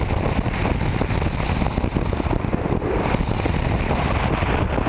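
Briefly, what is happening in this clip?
Steady wind rush and road noise of a motorcycle cruising at highway speed, picked up by a camera mounted on the bike.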